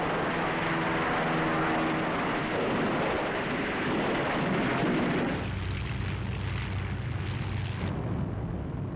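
Aircraft engines droning with a steady hum over a dense roar. About five and a half seconds in, the sound changes to a deeper low rumble.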